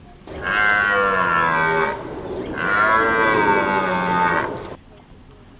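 Red deer stag roaring in the rut: two long roars of about two seconds each, the first about half a second in and the second after a brief pause.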